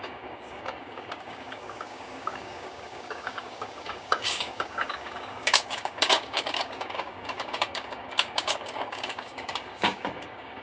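Metal teaspoon stirring crystals into liquid in a small glass jar, clinking and scraping against the glass in quick, irregular taps that start a few seconds in and go on for several seconds.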